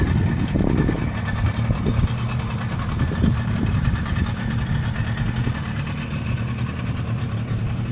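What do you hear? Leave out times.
A boat's motor running steadily, a low even drone.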